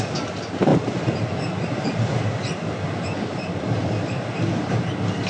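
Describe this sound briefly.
Steady low rumble of a ferry under way, heard from on board, with a few sharp knocks or rattles.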